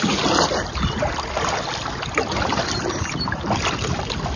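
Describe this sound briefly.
Kayak being paddled: irregular paddle splashes and water lapping against the hull, with a low wind rumble on the microphone.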